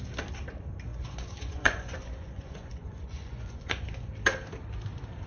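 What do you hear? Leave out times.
Irregular light clicks and rattles from a child's bicycle with training wheels being pushed slowly across rough concrete, over a low steady rumble.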